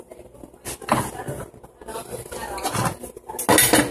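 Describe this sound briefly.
Stick welder striking short tack welds on a steel frame.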